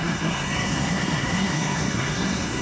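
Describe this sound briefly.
Small 12-volt DC air induction motor on a Nieco broiler starting up.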